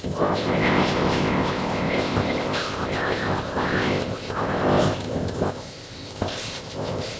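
Wind rushing over the microphone together with a sandboard's base hissing and rumbling over dune sand at speed, swelling and easing, quieter near the end.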